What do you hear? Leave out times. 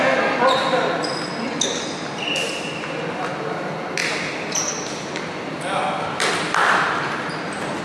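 Dodgeball play in an echoing sports hall: players shouting and calling to each other, with dodgeballs bouncing and smacking on the wooden floor.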